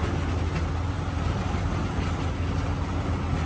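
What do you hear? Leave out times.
Log truck's diesel engine running steadily with a low drone as the truck drives slowly.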